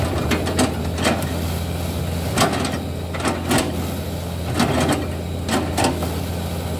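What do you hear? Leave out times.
Excavator's diesel engine running steadily, with repeated sharp cracks and thuds at irregular intervals as its knife bucket chops into a felled oil palm trunk.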